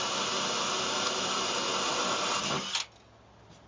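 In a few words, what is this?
power drill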